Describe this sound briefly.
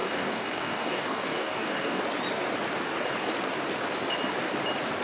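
Bush creek rushing steadily over rocks in white-water rapids. Above it, bell miners (bellbirds) give short, ringing tinks at one pitch, over and over.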